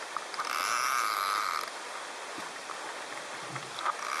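Underwater ambience with two rushes of bubbling hiss, each a little over a second long and about three and a half seconds apart, with a few faint sharp clicks between them.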